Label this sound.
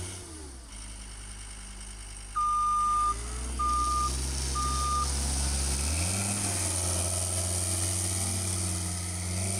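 track loader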